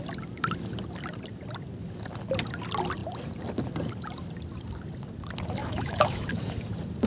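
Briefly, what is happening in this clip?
Shallow seawater lapping and splashing softly around a person wading, faint, with scattered small splashes.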